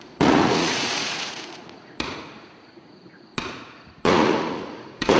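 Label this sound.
fireworks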